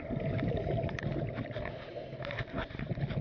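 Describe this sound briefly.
Scuba diver's regulator breathing heard through an underwater camera housing.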